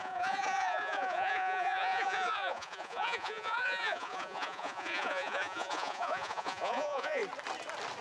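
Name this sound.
horse hooves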